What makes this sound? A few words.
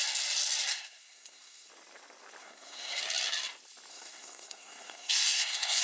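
elephant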